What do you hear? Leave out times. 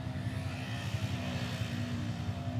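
Side-by-side UTV engines revving up and down over and over as the machines spin and slide through mud.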